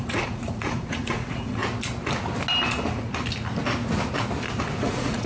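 Eating sounds: close chewing of mouthfuls of bibimbap, with light clicks and scrapes of spoons against a stainless steel mixing bowl, one sharper click near the middle.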